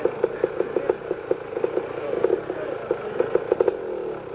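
250 cc two-stroke motocross motorcycle engine idling unevenly, with irregular popping and a few slight rises in revs.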